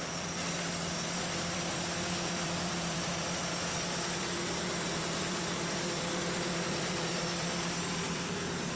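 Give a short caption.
John Deere 6090HF485 turbocharged inline six-cylinder diesel engine of a Magnum MMG320 generator set running at a steady speed.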